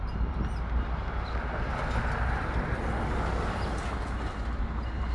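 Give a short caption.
Diesel passenger locomotive running under power as it pulls a train slowly toward the listener, with a steady low engine rumble.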